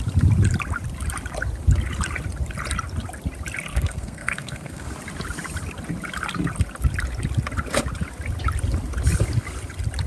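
Small waves lapping and trickling against a boat's hull in short irregular splashes, with gusts of wind buffeting the microphone.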